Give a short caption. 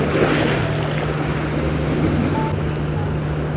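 Waves and wind at sea buffeting the microphone, over a steady low engine hum.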